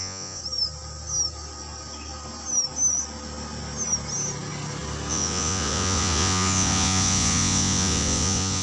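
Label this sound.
chirping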